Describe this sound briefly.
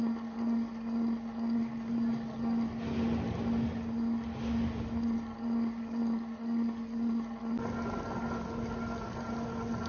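Long 40 mm-shank boring bar cutting a bore in 4140 steel on a bed mill.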